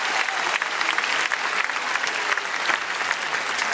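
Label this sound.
crowd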